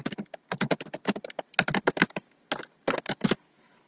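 Typing on a computer keyboard: quick runs of keystrokes with two short pauses between them.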